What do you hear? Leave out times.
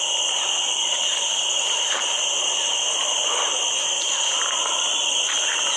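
A steady, high-pitched insect chorus rings at several pitches at once.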